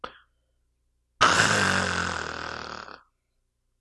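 A man's long, breathy sigh into a headset microphone, starting suddenly about one and a half seconds in and fading out over nearly two seconds, its low voice pitch sinking slightly as it dies away.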